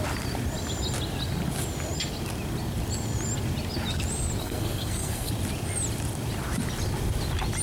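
Small birds chirping, short high whistled notes that rise and fall, repeating every second or so over a steady low rumble, with a few sharp clicks near the end.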